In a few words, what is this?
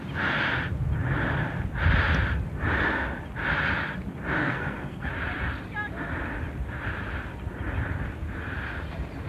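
breathing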